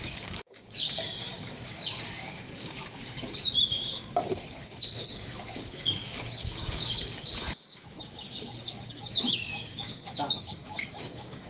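Birds chirping and calling: quick high chirps and short whistled sweeps, busiest about three and a half to four and a half seconds in.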